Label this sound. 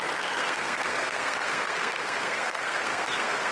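applause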